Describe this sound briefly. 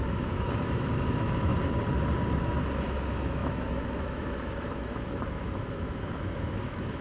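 Motorcycle engine running steadily while riding along a loose gravel road, with the noise of the tyres on the gravel.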